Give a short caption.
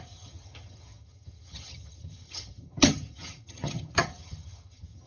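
Table-mounted sewing machine stitching a seam through raincoat fabric in several runs of fast, even stitching that start and stop, with sharp clicks in between.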